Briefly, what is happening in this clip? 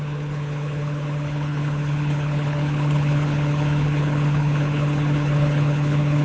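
Rear-loading garbage truck's diesel engine running steadily while a wheeled trash cart is tipped into the hopper.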